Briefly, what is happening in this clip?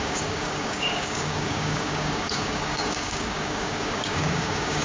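A paper banknote being folded and creased by hand, crinkling and crackling in short irregular bursts over a steady low hum.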